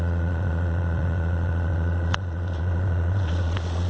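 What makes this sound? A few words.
car engine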